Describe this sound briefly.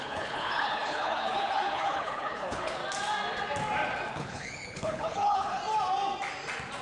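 Basketball game on an indoor court: a ball bouncing on the hard floor while players call out to each other, all echoing in a large sports hall.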